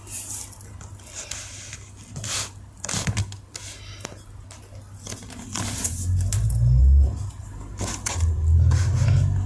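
Dwarf hamster nibbling food, a scatter of short crisp crunching clicks. A low rumble of handling noise comes in past the middle and is loudest there.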